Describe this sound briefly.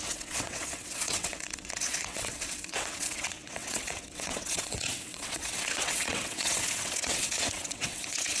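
Plastic bubble wrap crinkling and crackling as it is cut with scissors and pulled open by hand, a dense run of irregular sharp crackles.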